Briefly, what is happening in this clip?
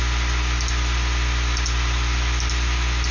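Computer mouse clicking: about six sharp clicks at irregular intervals, each a quick double click-clack of the button's press and release, over a steady low hum.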